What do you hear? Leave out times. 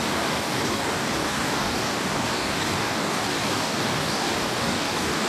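Steady rushing of a waterfall, an even roar of falling water with no break.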